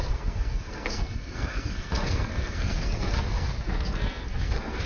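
Wind buffeting the microphone of a mountain biker's action camera, over the rumble of knobby tyres rolling fast on a packed-dirt trail, with scattered clicks and rattles from the bike.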